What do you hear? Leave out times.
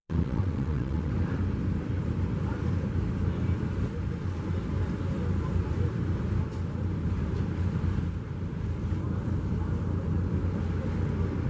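Twin six-cylinder Daihatsu marine diesel engines of a large river passenger launch running under way, a deep, steady, rhythmic throb.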